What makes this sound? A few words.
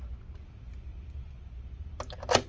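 screwdriver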